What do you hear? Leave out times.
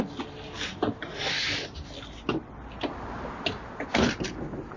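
Car passenger door being opened and shut from inside the car: several clicks and knocks of the handle and latch with a short rustle as a passenger climbs out.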